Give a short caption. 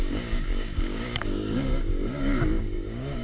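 Dirt bike engine on a steep hill climb, its revs rising and falling over and over as the throttle and clutch are worked, with brush scraping and clattering against the bike.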